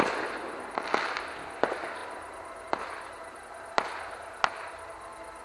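Fireworks shells bursting in the sky: about nine sharp bangs, each followed by a rolling echo, growing sparser and fainter, the last about four and a half seconds in.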